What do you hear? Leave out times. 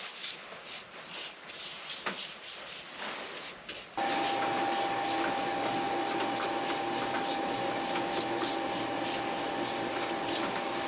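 A cloth rubbing wood stain along a Douglas fir walking stick, in scratchy back-and-forth wiping strokes.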